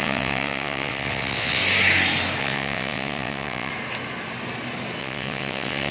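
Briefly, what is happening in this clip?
Street traffic: motor vehicles passing one after another, each engine sound swelling and fading away.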